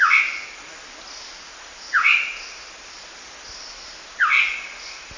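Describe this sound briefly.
Black-hooded oriole calling.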